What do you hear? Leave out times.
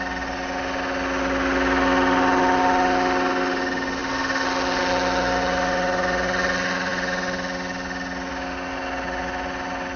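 Roban Superscale AS350 RC helicopter hovering low and manoeuvring slowly: a steady drive whine with rotor noise that swells and eases several times as it moves about.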